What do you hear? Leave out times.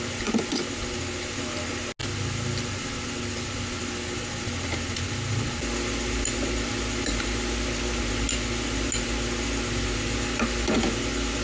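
Steady hum of an electric fan running, with scattered soft clicks from the spoon, skewers and eating.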